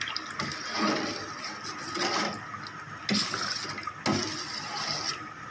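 Steel ladle stirring soup in a stainless-steel pot: liquid sloshing and swirling, with a few sharp metal-on-metal clinks as the ladle knocks the pot.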